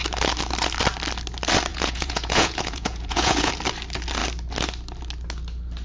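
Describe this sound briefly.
Plastic cello-pack wrapper of 2020 Panini Mosaic football cards crinkling and tearing as it is ripped open by hand.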